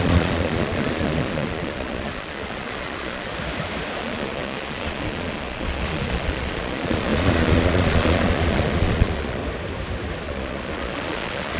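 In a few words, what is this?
waves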